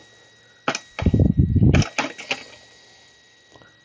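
Handling noise from a Milwaukee M18 Rocket tower light's plastic-and-metal tripod and mast as the unit is set down on its legs. There is a sharp click about a second in, then a brief heavy rubbing rattle, then a couple more clicks just after two seconds, and then it goes quiet.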